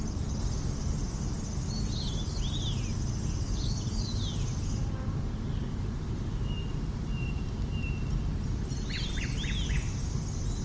the place I always liked to capture. and finally it's here. good circumstances: very windy day blocks unwanted city's sounds. this is two part recording. the first part: I stand amongst the trees with conventional mics. the second part: contact mics and geophone is placed on metallic fence surrounding the electric substation. low frequencies throbbing everything...